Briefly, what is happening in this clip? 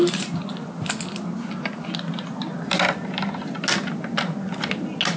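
Small plastic toy figurines tapped against a hard surface as they are hopped along.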